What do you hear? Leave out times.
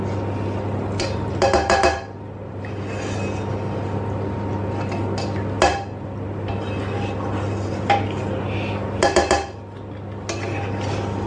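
Metal skimmer scraping flaked salt cod out of a frying pan and clinking against the pans, in short clusters of sharp clinks.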